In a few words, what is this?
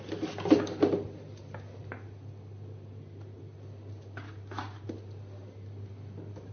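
plastic bottles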